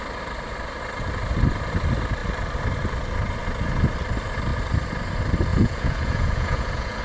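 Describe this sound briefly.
Semi-truck's diesel engine running at low speed as it slowly pulls a heavy low-loader trailer.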